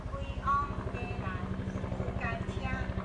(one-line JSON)
{"title": "Yingge Station, New Taipei City, Taiwan - In the station platform", "date": "2011-11-29 15:39:00", "description": "In the station platform, Birds singing, helicopter\nZoom H4n XY+Rode NT4", "latitude": "24.95", "longitude": "121.35", "altitude": "55", "timezone": "Asia/Taipei"}